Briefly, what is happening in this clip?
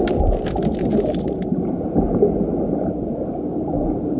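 Low, rumbling underwater ambience.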